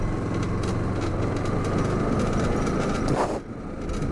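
Motorcycle engine running steadily at low road speed, heard from the rider's seat, with a dense rushing noise over it and one brief whoosh about three and a half seconds in.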